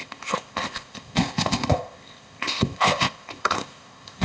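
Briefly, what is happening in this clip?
Turkey baster sucking leftover hydrostatic oil out of a Tuff Torq K46 transaxle housing: many short, irregular sucking and squirting noises as the bulb is squeezed and released.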